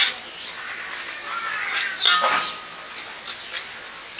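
A metal serving spoon clinking and scraping against a metal cooking pot and plates as curry is dished out: a few sharp clinks, the loudest about two seconds in.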